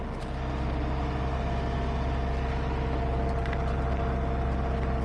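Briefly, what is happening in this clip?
Steady drone of a sailboat's inboard engine heard from inside the cabin while motoring, with a few light clicks and knocks of plastic food containers being handled.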